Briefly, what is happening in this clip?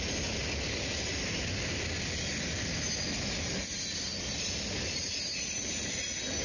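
Loaded coal-coke hopper cars of a freight train rolling past close by: a steady, loud rumble of steel wheels on rail, with thin high squealing from the wheels over it.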